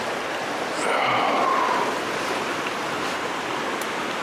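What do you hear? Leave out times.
Steady rush of a small mountain creek's running water.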